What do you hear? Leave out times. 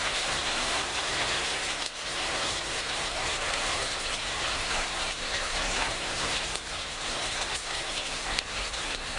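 Steady rain with a dense patter of drops.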